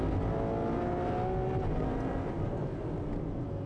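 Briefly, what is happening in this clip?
Ferrari 812 Superfast's 6.5-litre V12 heard from inside the cabin while driving, the revs climbing and dropping several times as it pulls through the gears.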